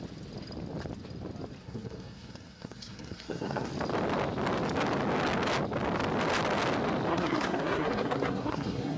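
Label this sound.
wind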